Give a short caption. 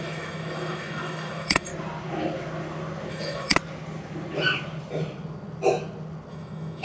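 Computer mouse clicks.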